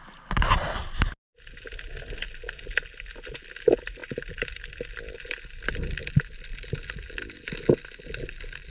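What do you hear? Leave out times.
Underwater sound picked up by a camera on a dive: a steady hiss with frequent small clicks and crackles.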